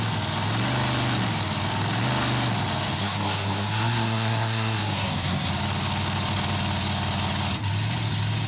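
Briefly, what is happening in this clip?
Big engines of two lifted mud trucks pulling against each other in a tug of war, revving up and down again and again under heavy load over a steady low drone.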